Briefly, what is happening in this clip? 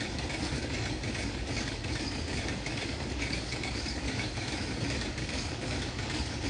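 Fully loaded BCNA covered freight wagons rolling past at about 60 km/h: a steady rumble of steel wheels on rail with a rhythmic clickety-clack over the rail joints.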